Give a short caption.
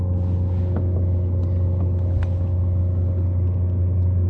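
An engine running steadily: a low, even drone that slowly gets louder.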